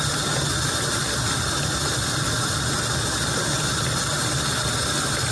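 Dye bath of fibre in a steel roasting tray heating over a gas hob, giving a faint, steady simmering hiss with the heat turned down low.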